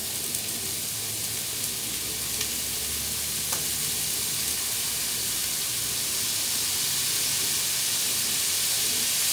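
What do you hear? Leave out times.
Fried rice with chicken and bacon sizzling steadily on a hot Blackstone steel flat-top griddle.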